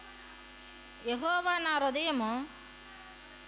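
Steady electrical mains hum through the microphone's sound system. A woman's voice comes in once near the middle with a single drawn-out word or phrase lasting about a second and a half.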